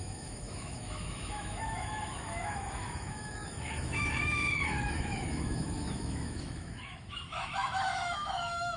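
Roosters crowing. The loudest crow comes about halfway through and another near the end, over steady background noise.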